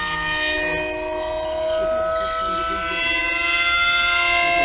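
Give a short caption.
Electric motor and propeller of a brushless-converted Carl Goldberg Mirage model airplane whining steadily in flight.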